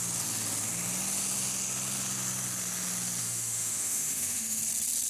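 Multi-engine Light Modified pulling tractor running at full power under load as it drags the weight sled down the track: a loud, steady engine drone with a strong hiss over it.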